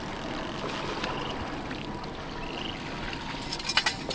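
Water splashing and trickling at the side of the boat as a hooked fish is brought to the landing net, with a few sharp knocks about three and a half seconds in.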